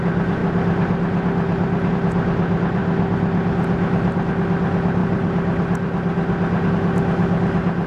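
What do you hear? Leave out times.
Motor boat's engine running steadily under way, a constant low drone with a steady hum.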